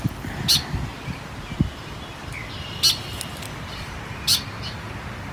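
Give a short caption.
About a dozen sharp clicks and taps, scattered and irregular, from a spinning rod and reel being handled in a canoe.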